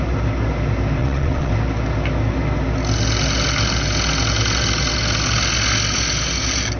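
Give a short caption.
Wood lathe running with a steady hum while a turning tool cuts the spinning pecan bowl.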